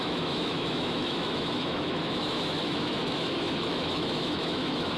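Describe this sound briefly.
Loud, steady rushing noise that does not change.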